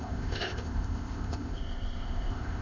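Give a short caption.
Ham slices, a meat patty and egg sizzling on a flat-top griddle, with a steady low rumble underneath.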